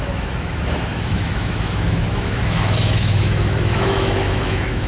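Road traffic: a steady low engine hum, with a vehicle swelling louder as it passes about three seconds in.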